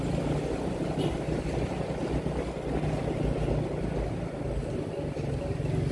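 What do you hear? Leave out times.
Motorbike engine running steadily with road noise, heard from the moving bike.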